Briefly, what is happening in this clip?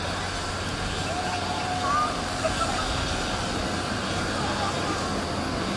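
Outdoor ambience: a steady low hum with faint, distant voices.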